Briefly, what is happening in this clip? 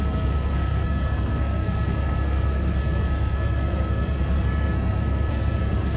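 Helicopter in flight heard from inside the cabin: a loud, steady drone of rotor and engine, heaviest in the low end.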